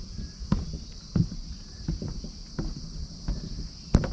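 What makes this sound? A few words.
footsteps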